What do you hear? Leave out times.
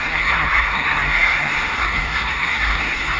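Steady wind rush and road noise picked up by a camera on a moving bicycle, with a low rumble and the hiss of tyres and passing street traffic.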